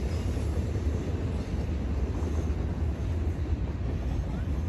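Freight train of tank cars and boxcars rolling past, a steady rumble of steel wheels on the rails.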